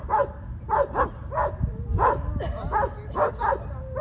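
Repeated short, sharp animal calls, about three a second, going on steadily without a break.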